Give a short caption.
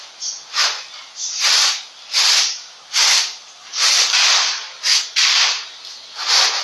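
Rice being winnowed on a muram (winnowing tray) to separate it from the bran: the grain swishes and rattles across the tray with each toss.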